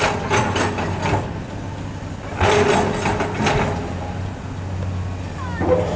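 Sany SY215C hydraulic excavator's diesel engine running steadily under load, with irregular clanks and scrapes from the bucket working wet soil, loudest about two seconds in.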